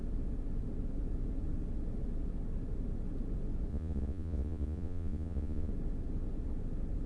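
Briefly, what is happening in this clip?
Steady low rumble of a vehicle going through an automatic car wash.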